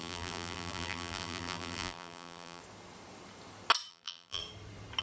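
Gas stove burner hissing steadily under a stainless steel pot. After a cut, there is one sharp clink of crockery, then light taps as soaked shiitake slices are tipped into a ceramic bowl.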